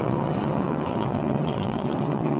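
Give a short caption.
Miniature railway carriages rolling along the track, heard from a seat on the moving train: a steady rumble of wheels on rails with frequent irregular clicks.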